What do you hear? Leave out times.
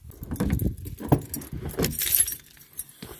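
Camping kit being handled in an open car boot.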